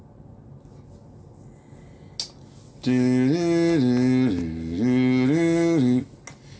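A man humming a wordless tune, with held notes stepping up and down in pitch, starting about two and a half seconds in, breaking off briefly and resuming with a rising note near the end. A sharp click comes just before the humming starts and another in the short pause.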